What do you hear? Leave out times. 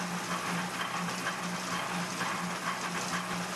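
Electric dough mixer running steadily as it works flour and liquid into crumbly noodle dough.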